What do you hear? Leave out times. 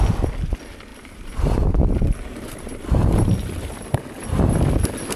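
Mountain bike ridden along a dirt singletrack: rattling and small clicks from the bike.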